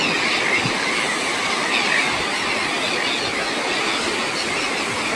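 Steady rushing noise of surf washing over a rocky shore, mixed with wind. It holds at an even level throughout.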